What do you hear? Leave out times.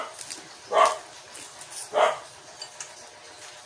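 A dog barking.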